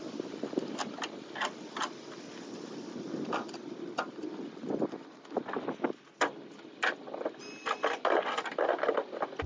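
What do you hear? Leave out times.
Ratchet straps being released on a flatbed trailer: scattered metallic clicks and clanks from the ratchet buckles and hooks.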